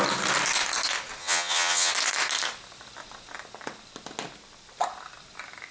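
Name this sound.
plastic eggs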